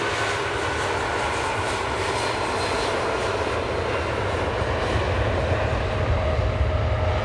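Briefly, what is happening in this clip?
Jet airliner's engines spooling up to takeoff thrust.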